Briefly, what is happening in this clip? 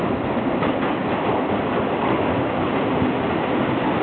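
JR Kyushu ED76 electric locomotive hauling a rake of blue sleeper coaches pulling into the station, a steady rumble of the locomotive and its wheels running on the rails.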